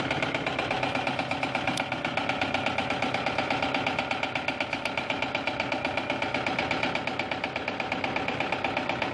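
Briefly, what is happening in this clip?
Heavy construction machinery running, its diesel engine noise carrying a fast, even pulsing.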